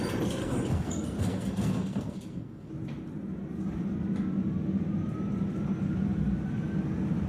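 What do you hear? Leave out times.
Tatra T3 tram running, heard from inside the passenger car: a steady low hum of motors and wheels on the rails with faint rising and falling whines.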